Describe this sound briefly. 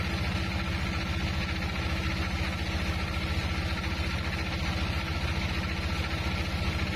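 Band sawmill running steadily, its blade cutting lengthwise through a large trembesi (rain tree) log.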